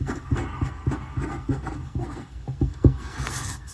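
Micron fineliner pen writing on planner paper: a quick, irregular run of faint pen strokes as words are written out.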